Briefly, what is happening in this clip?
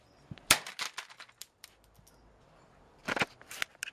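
Plastic computer keyboards being smashed on concrete paving: sharp cracks and clatter of breaking plastic in three bursts of rapid hits.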